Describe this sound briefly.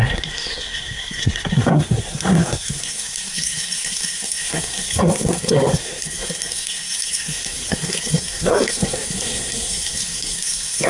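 Muffled underwater sound picked up through a GoPro's waterproof housing.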